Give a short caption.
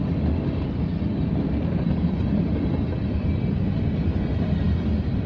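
Mixed freight train's tank cars and boxcars rolling steadily past on the rails, a continuous low noise of wheels and cars.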